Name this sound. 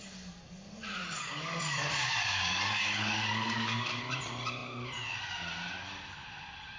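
drift car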